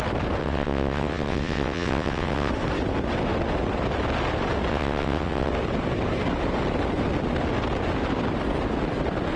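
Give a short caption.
Steady wind rush buffeting the microphone while riding a KTM Duke 200 at a constant speed, with the bike's single-cylinder engine running underneath.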